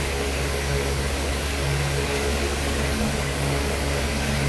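Steady mechanical hum and hiss, with a low tone that swells and fades roughly once a second.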